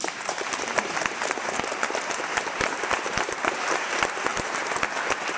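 Audience applauding: a steady round of many hands clapping that starts suddenly.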